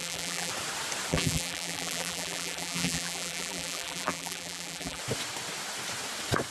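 Sharp knocks at irregular intervals, about four or five of them with the loudest two late on, over a steady background hiss.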